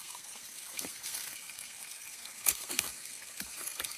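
A hand digging tool scraping and knocking in loose soil: about six short sharp clicks scattered through, the strongest a little under three seconds in, over a steady faint hiss of outdoor background.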